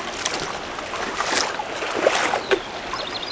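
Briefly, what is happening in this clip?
Shallow river water rushing over rocks, a steady noise.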